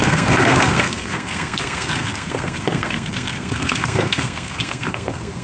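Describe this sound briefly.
Boiled crawfish, corn and potatoes sliding out of a perforated metal strainer basket into a plastic tub, the shells landing in a dense clatter of small clicks and thuds.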